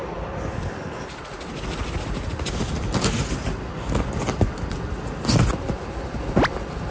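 A few scattered light taps and knocks, the loudest a dull thump about five and a half seconds in.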